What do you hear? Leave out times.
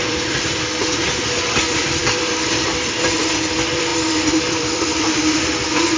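Loaded open-top freight wagons of a long freight train rolling past, wheels clicking over the rail joints, with a steady squealing tone under the clatter as the train brakes.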